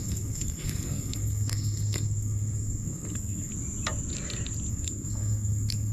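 Riverside ambience: a steady high-pitched insect drone over a low hum, with a few sharp clicks scattered through it, the loudest about two seconds in.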